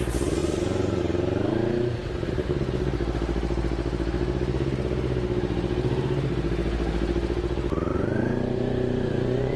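Motorcycle engine running under way at steady revs, dipping briefly about two seconds in, then revving up with a rising pitch near the end.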